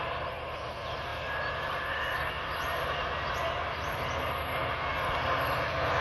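EMD WDP4 diesel locomotive's two-stroke V16 engine running under power as the train approaches, a steady drone that grows gradually louder.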